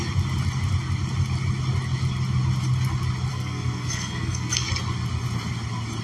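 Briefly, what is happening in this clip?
Inside a New Flyer XN40 natural-gas bus under way.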